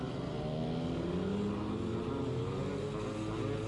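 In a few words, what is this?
moped engine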